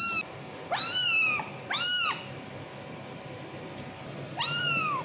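Young kitten meowing four times: high-pitched mews that each rise and then fall in pitch, the last, near the end, a little longer than the others.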